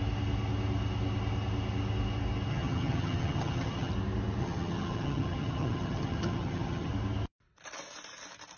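A vehicle engine idling steadily with a low hum. It cuts off abruptly near the end, and about a second of metallic clinking and rattling of loose steel bearing balls follows.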